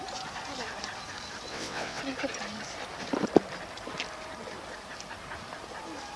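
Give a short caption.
Siberian huskies whining and yipping while out on their leads, with faint voices in the background.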